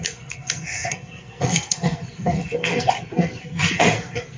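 Handling noises from rummaging through a bag of toys: irregular rustles, light knocks and clicks of toys being moved, with one louder knock about four seconds in.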